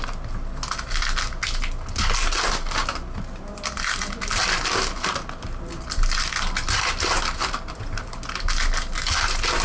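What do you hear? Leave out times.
Foil trading-card pack wrappers being torn open and crinkled by hand, in irregular crackling bursts, with cards handled in between.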